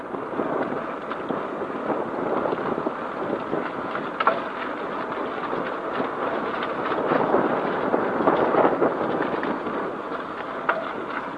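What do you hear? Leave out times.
Bicycle ridden along a paved path.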